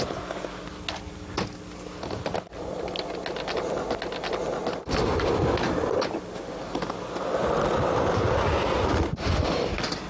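Skateboard wheels rolling on a ramp, louder in the middle and second half, with sharp clacks of the board and trucks striking the surface. The sound breaks off suddenly a few times where one clip cuts to the next.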